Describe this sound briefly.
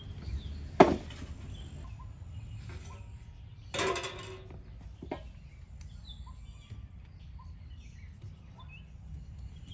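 Outdoor ambience with a steady low rumble and scattered faint bird chirps.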